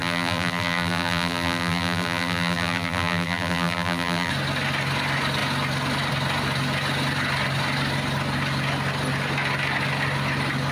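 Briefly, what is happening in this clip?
Small gasoline engine of a portable drum concrete mixer running steadily at a constant speed, with a strong low hum.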